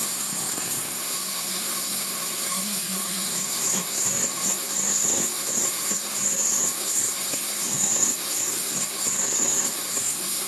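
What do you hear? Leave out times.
Milling machine spindle running a small end mill through a plastic plate: a steady high-speed whine and cutting hiss.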